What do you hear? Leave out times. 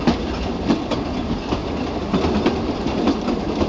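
Saxon IV K narrow-gauge steam locomotive 99 516 running along the line, heard from on board: a steady rumble with its wheels clicking over the rail joints.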